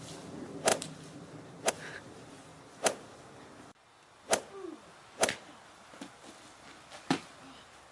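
Punches landing: eight sharp smacks about a second apart, with a few fainter knocks between them.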